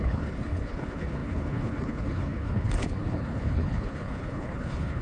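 Scooter rolling along a paved street, a steady low rumble of wheels and motion noise, with one sharp knock about three seconds in.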